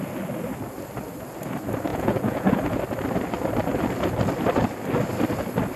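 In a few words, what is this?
wind noise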